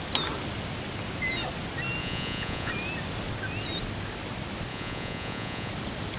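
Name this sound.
birds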